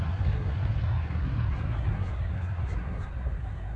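Boeing 777-9X's twin GE9X turbofan jet engines at takeoff thrust as the airliner lifts off: a deep rumbling roar that slowly fades as it climbs away.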